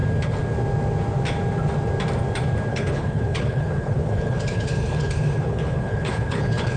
langenfeld, industriestrasse, stahl schmees
industrie - aufnahme in fabrik für stahlerzeugung, schmees - hier generelle atmo
soundmap nrw/ sound in public spaces - in & outdoor nearfield recordings